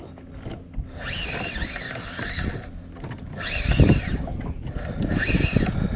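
Wind and water noise around a small boat on open water. Three short, wavering whine-like tones come through about a second and a half, three and a half and five seconds in.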